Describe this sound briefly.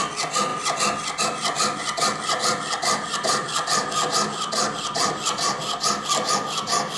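Jeweller's piercing saw with a number 2 blade cutting 22-gauge titanium sheet, rasping in quick, even strokes.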